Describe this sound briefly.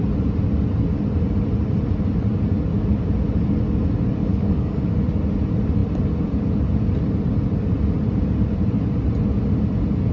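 Airbus A319 cabin noise heard from a window seat over the wing on final approach.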